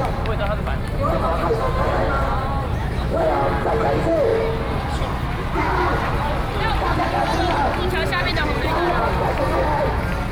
Legislative Yuan, Taipei City - Occupy Taiwan Legislature
Occupy Taiwan Legislature, Walking through the site in protest, Traffic Sound, People and students occupied the Legislature
Binaural recordings
20 March 2014, 22:20